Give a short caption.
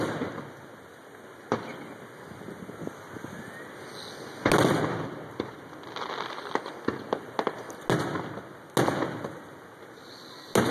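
Aerial firework shells bursting: about six sharp booms spread across the stretch.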